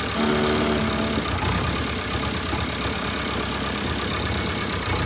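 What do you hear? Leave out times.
2011 JCB 3DX backhoe loader's Kirloskar diesel engine idling.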